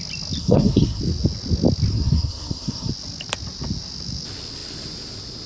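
Steady, high-pitched chirring of insects, with a few faint bird chirps at the very start. Over it, a run of soft knocks and clatter for the first four seconds or so as a bottle of cooking oil is poured into a small frying pan on a camp stove and set down, with one sharp click about three and a half seconds in.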